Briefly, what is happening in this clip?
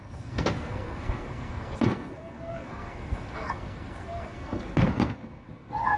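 Aerial fireworks shells bursting overhead: about fifteen sharp bangs at irregular intervals, with a few longer, louder stretches of crackle and rumble.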